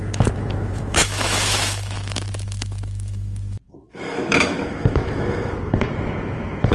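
Crackly old film soundtrack: scattered clicks over a low hum that cuts out abruptly about three and a half seconds in, with a brief drop-out. A short scratchy hiss sounds about a second in.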